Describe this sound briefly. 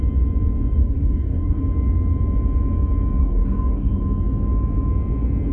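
Jet airliner's engines at takeoff thrust during the takeoff roll, heard inside the passenger cabin: a loud, steady low rumble with a steady high whine of several tones over it.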